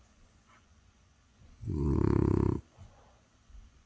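French bulldog snoring: one loud, fluttering snore about two seconds in, lasting about a second, followed by a couple of faint breaths.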